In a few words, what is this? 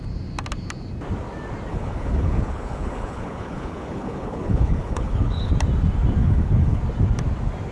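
bird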